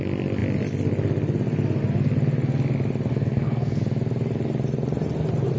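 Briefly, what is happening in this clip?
Road traffic driving across a railway level crossing: motorcycle and truck engines running steadily.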